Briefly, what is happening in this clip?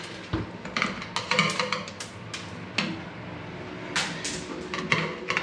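Screwdriver working on the metal frame of a shower screen: an irregular run of light metallic clicks and scrapes as cover caps are prised off and screws are undone.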